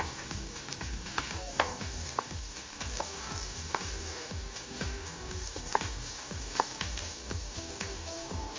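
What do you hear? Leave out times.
Kitchen knife cutting tomatoes on a wooden cutting board, a run of irregular knocks, over the steady sizzle of a red pepper and spring onion sofrito frying in oil in a pan.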